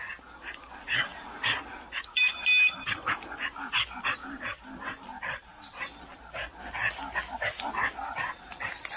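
A bird dog giving short high whines and yips, with a loud burst about two seconds in, over a run of brief rustling and crackling sounds.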